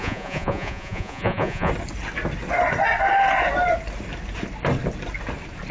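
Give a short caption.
Steady trickle of a garden fountain, with scattered sharp taps of doves pecking seed from a feeder tray.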